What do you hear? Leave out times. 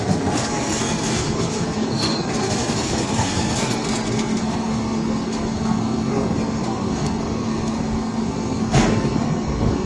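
Heavy diesel machinery in a stone quarry: a hydraulic excavator running and working as it sets a large boulder into a dump truck.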